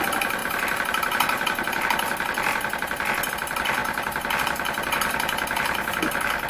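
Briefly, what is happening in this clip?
Bowman M101 model stationary steam engine running steadily with a fast, even beat, on the steam held in its boiler with the burner removed.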